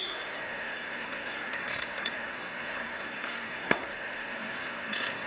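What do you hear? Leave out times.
Ratchet wrench clicking in short spells as it loosens the heat-shield bolts on a turbocharger.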